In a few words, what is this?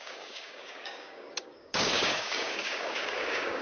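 gunshot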